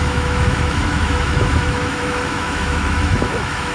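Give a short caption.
Car crusher's engine and hydraulic pump running steadily with a constant whine as the crushing lid lifts.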